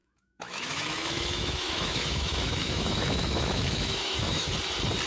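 Electric hand mixer switched on about half a second in and running steadily at speed, its motor tone rising briefly as it spins up, with a steady high whine. Its beaters are beating an egg into creamed butter and sugar.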